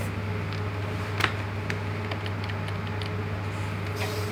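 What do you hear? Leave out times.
Computer keyboard keys clicking as a key is tapped repeatedly to enter the BIOS setup.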